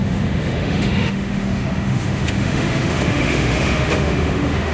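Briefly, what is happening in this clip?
Steady low drone of a running engine, like nearby idling traffic, with a few light clicks of metal tongs against a steel bowl and trays.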